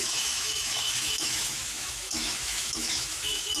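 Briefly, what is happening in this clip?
Chilli chicken sizzling in a black kadai as a metal spatula stirs it, with repeated scrapes and clinks of the spatula against the pan over a steady frying hiss.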